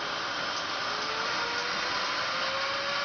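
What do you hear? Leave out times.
ESU LokSound 4.0 sound decoder in a Fleischmann BR103 model electric locomotive, playing the locomotive's running sound through its small speaker. A whine rises in pitch as the locomotive speeds up and holds steady over a constant hiss.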